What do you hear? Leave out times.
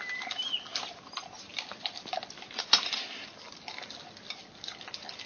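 Dog eating a chopped meat mix from a glass dish: wet chewing and licking, with teeth and muzzle clicking against the glass and a few louder knocks.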